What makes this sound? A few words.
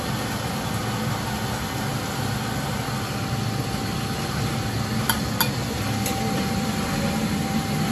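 gas burner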